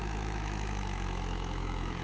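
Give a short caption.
Swaraj 843 XM tractor's three-cylinder diesel engine running hard under load, its note dipping and picking up again several times as the tractor strains to haul a loaded sand trailer with its rear wheels dug into loose sand.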